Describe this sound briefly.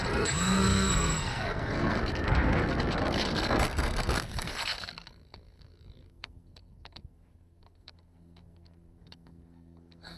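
Wind rush and motor noise on a foam RC plane's onboard camera as it glides in to land.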